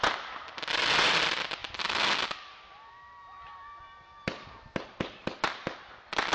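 Consumer fireworks going off: a run of sharp pops and bangs as shots launch and burst, with two long stretches of dense crackling hiss, about half a second in and again near the end.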